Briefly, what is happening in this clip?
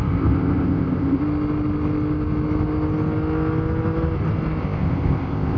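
A 2010 Triumph Street Triple R's 675 cc inline three-cylinder engine heard while riding, with wind and road noise.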